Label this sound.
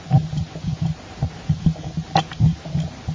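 thumps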